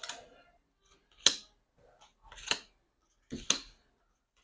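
Playing cards being dealt and snapped down onto a hard tabletop: a short rustle of cards at the start, then four sharp slaps about a second apart.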